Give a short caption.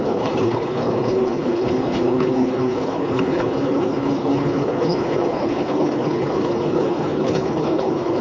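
7¼-inch gauge miniature mining locomotive running on its track: a steady motor hum, with light clicks from the wheels on the rails.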